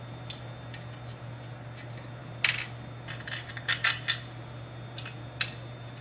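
Small metal parts clicking and clinking by hand as studs are fitted into a carburettor throttle plate, in scattered light taps with a brief cluster of clinks near the middle, over a low steady hum.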